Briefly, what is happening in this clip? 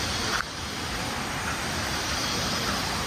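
Steady rushing of a river's flowing water, an even wash of noise.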